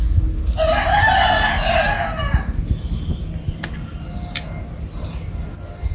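A rooster crowing once, one long call of about two seconds, over a low rumble with a few faint clicks.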